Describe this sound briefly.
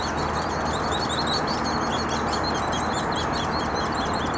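Hairy woodpecker nestlings begging from inside the tree cavity: a continuous fast, high chatter of many short calls that never lets up.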